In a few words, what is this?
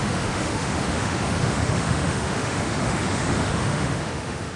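floodwater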